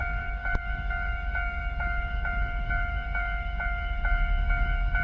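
Railway level-crossing warning bell ringing steadily, about two strikes a second, over a low rumble. It rings with the barriers down and the lamps flashing, the warning that a train is approaching the crossing.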